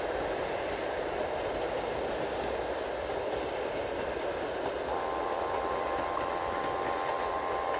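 Passenger train's coaches rolling away along the track, a steady rush of wheel and rail noise. About halfway through, a steady whining tone of several close pitches comes in and holds.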